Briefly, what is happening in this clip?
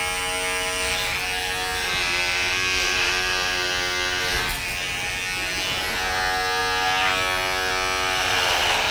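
Cordless electric hair clipper buzzing as it cuts hair.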